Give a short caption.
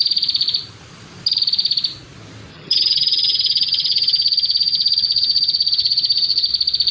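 Belalang kecek katydid calling.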